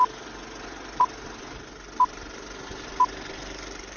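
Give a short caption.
Old-film countdown leader effect: a film projector clattering steadily.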